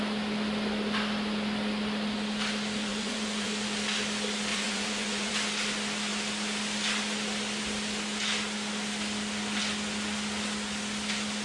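Ready-mix concrete truck running with its drum turning as the concrete is poured: a steady engine hum over a wash of noise, with a faint regular knock about every one and a half seconds.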